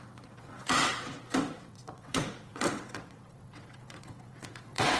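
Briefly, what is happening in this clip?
Plastic trunk sill trim of a Mercedes C300 being pried and pulled loose with a trim removal tool: a string of sharp plastic clicks and knocks.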